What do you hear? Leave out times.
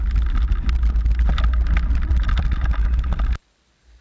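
Mountain bike ridden fast down a rough dirt trail, heard through an onboard GoPro Hero3: a loud low rumble of wind and trail vibration with scattered knocks and rattles over bumps.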